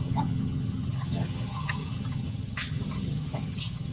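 A steady low buzzing drone under a continuous high insect-like whine, with a few short high squeaks from macaques breaking in now and then.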